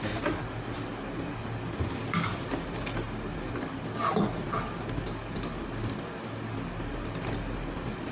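Clicks and light knocks of a metal-jointed microphone arm stand and shock mount being handled and fitted together, the loudest knock about four seconds in, over a steady low hum.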